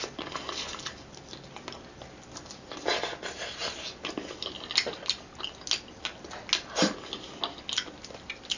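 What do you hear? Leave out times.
Close-miked eating of saucy fish by hand: wet chewing and smacking mouth sounds with many short sharp clicks.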